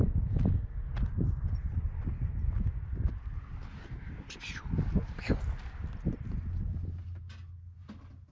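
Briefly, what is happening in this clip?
Wind buffeting the microphone in a heavy low rumble, with a dog's paws thudding on dry ground as it runs up close.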